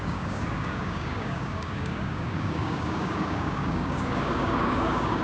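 Outdoor background noise: a steady low rumble with faint voices in the distance, growing a little louder near the end.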